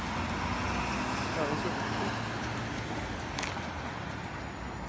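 Steady low rumble of road traffic on the street, easing slightly toward the end.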